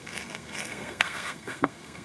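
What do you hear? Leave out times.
Close rustling and crackling of clothing and camera handling.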